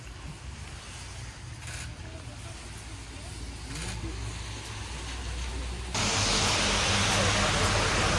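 Outdoor background noise: a low steady rumble with faint indistinct sounds during a silent pause in the prayer. About five and a half seconds in it switches abruptly to a louder, even hiss.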